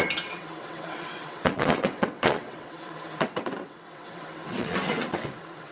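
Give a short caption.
Metal parts of a split Subaru boxer short block knocking and clinking on a workbench as the case halves and bolts are handled: scattered sharp knocks.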